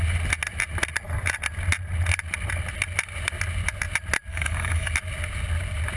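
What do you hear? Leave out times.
Wind buffeting the microphone of a camera mounted on a hang glider during launch and flight.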